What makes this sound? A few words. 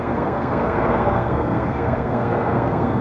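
engine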